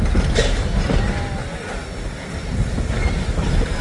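Train rolling on the rails: a steady low rumble with a few sharp clacks of the wheels.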